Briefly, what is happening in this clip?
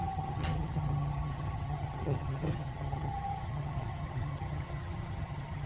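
Fukui Railway F1000 'FUKURAM' low-floor tram heard from inside as it slows to a stop at a station. A low rolling rumble is joined by an electric motor whine that slides down in pitch, with scattered knocks from the wheels and running gear.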